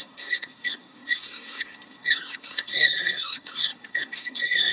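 A run of about a dozen short, high-pitched squeaks, some sliding in pitch and one held for about half a second, as a baby's skin rubs and slides on a vinyl play mat while it army-crawls backwards.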